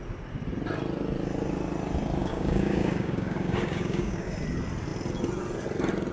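Low, steady rumble of riding a bicycle on pavement, with a few faint ticks, as picked up by a chest-mounted camera.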